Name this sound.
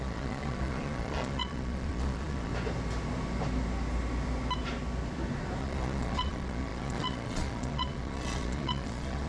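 keypad beeper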